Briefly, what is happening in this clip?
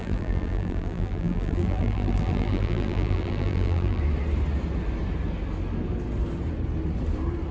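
Rear-mounted Scania DC9 five-cylinder diesel of a Scania K230UB bus running under way, heard from the rear of the passenger cabin, with road noise.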